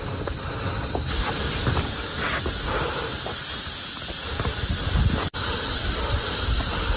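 Steady high-pitched hiss of a rainforest insect chorus, stepping up louder about a second in and cutting out for an instant about halfway through, with scattered soft thumps of footsteps on the dirt trail.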